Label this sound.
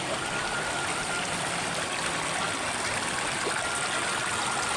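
stream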